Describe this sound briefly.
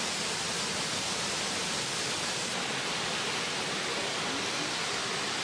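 Waterfall pouring into its rock plunge pool.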